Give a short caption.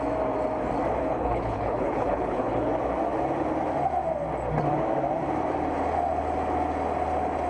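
Tractor engine running steadily under load, heard from inside the cab, with a low drone and the engine note wavering a little as it is driven.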